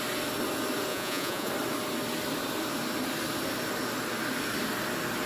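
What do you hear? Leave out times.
Canister vacuum cleaner running steadily as it is drawn over carpet, its motor giving an even rushing noise with a steady hum.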